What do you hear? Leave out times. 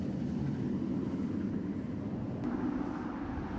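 Empty test train on a Bolliger & Mabillard hyper coaster running along the steel track, a steady loud rolling rumble.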